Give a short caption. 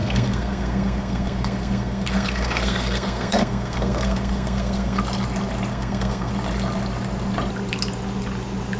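Meat stock dripping and trickling through a mesh strainer into a steel bowl as a wooden spoon presses the boiled solids, over a steady low hum.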